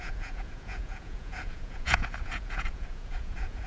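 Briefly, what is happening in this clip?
A dog panting in a quick, even rhythm, close to a camera strapped to its back, over a low rumble.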